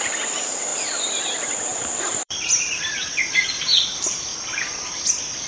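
Forest ambience: a steady high-pitched insect drone with faint scattered bird chirps. The ambience drops out for a moment about two seconds in and resumes, with a few sharper short bird notes after that.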